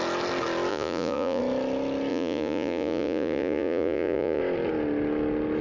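Car engine accelerating hard through the gears, its pitch climbing and then dropping back at an upshift about a second in and again about four and a half seconds in.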